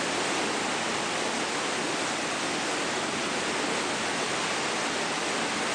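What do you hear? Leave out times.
The Niagara River's Class 6 whitewater rapids rushing loudly and steadily, a dense, unbroken hiss of breaking waves that never lets up.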